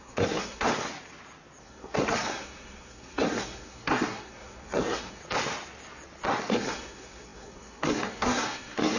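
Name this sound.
firework cake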